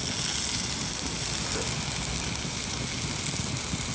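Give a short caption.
Tomahawk steak sizzling steadily on the steel bars of a wood-fired asado grill over hot embers, with small crackles from the burning wood.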